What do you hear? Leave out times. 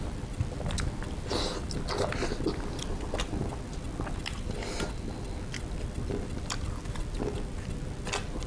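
Close-up chewing and mouth sounds of two people eating rice and egg curry with their hands, with many short wet clicks and smacks scattered through.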